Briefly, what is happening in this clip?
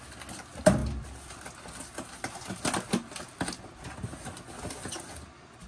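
Cardboard box and packing being handled on a workbench.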